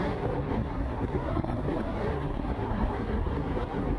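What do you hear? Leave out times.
Steady rush of wind and road noise on a helmet-mounted GoPro at riding speed, with a Yamaha XT660Z Ténéré's single-cylinder engine running underneath.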